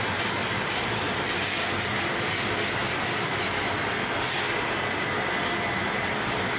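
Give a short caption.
Laser cutting machine running.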